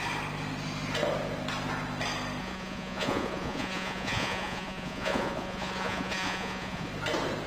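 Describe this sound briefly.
Three-dimensional overwrapping packing machine running.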